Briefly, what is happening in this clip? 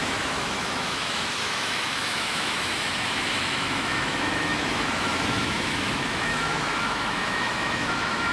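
German two-tone ambulance siren sounding in its repeating high-low pattern as the ambulance drives off.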